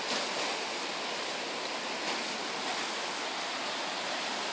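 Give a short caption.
A river swollen after rain, rushing over rocks in white-water rapids.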